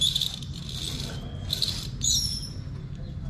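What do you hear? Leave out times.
A rope is hauled through a two-pulley rescue hauling system, with a run of high squeaky chirps.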